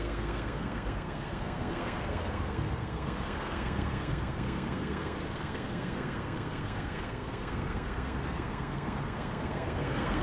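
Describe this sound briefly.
Street traffic.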